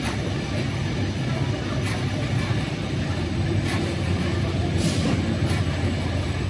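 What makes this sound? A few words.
factory machine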